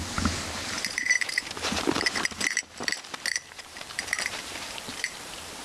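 Beagle's collar jingling as the dog moves: a run of light, irregular metallic clinks, each with the same short ringing tone, thickest in the middle of the stretch and thinning out toward the end.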